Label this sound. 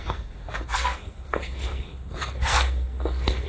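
footsteps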